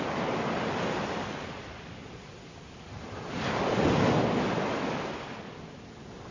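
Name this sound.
ocean waves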